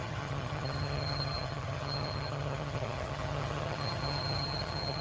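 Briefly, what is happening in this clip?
Bulldozer's heavy diesel engine working under load with a steady low drone, along with clatter and short, irregular high squeaks.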